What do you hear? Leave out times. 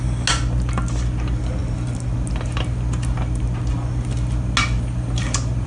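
A few sharp clinks and knocks of a saucepan against a ceramic mixing bowl as cheese sauce is poured onto macaroni.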